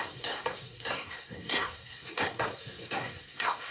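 Metal spatula scraping and knocking against a metal kadai while stirring dry, crumbly egg bhurji, about two strokes a second, over a light sizzle of frying.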